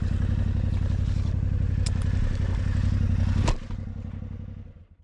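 Yamaha Ténéré 700's parallel-twin engine idling steadily. A sharp knock about three and a half seconds in, where the engine sound cuts off, and the remaining noise fades away.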